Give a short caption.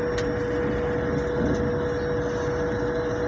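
Passenger train running at speed, heard from inside the carriage: a steady rumble with a constant hum.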